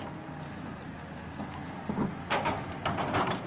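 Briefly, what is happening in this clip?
Cat hydraulic excavator's diesel engine and hydraulics running.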